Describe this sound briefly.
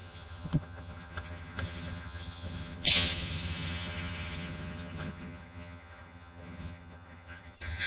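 Aerial fireworks going off.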